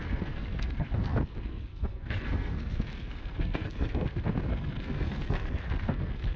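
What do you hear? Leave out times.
Mountain bike descending a loose gravel trail at speed: tyres rolling over stones, with the bike knocking and rattling over bumps, under heavy wind rumble on the microphone.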